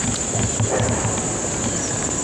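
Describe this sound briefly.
Steady high-pitched drone of insects, with scattered low thumps.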